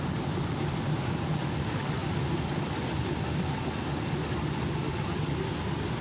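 CA-3000 bubble vegetable washer running with onions in it: a steady machine drone from its pumps, with the hiss of water churned by air bubbles.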